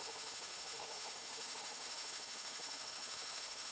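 C.E.SET brushed motor of a Hotpoint washing machine running at spin speed, with a steady, loud, clickety crackle. The noise comes from one worn carbon brush that has a bad contact and is arcing against the commutator.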